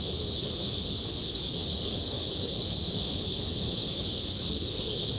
Des Plaines, IL, USA - Cicada Swarm (with trains & planes)
Recorded just a few miles from Chicago's O'Hare airport, this clip showcases a huge swarm of cicadas buzzing away in the middle of a Summer afternoon. This was made on a side street near a large schoolyard on a hot July day with little wind or interference. I used a Tascam Dr-07 with wind screen. You can also hear a nearby train and a few planes approaching the airport.